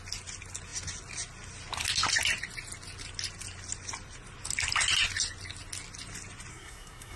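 Water dripping and splashing in a large stainless steel water bowl as a cat laps from it, with two louder splashy bursts about one and a half and four and a half seconds in.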